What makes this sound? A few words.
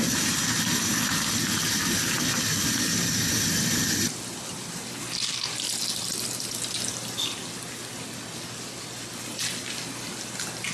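cooking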